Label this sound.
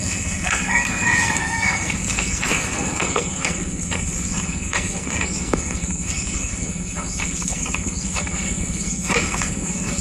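rooster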